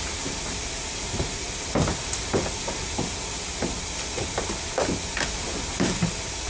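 Footsteps and scattered dull knocks over a steady hiss, the loudest knocks about two and six seconds in.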